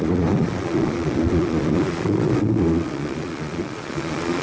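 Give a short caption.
Heavy rain pouring steadily onto a wet paved yard.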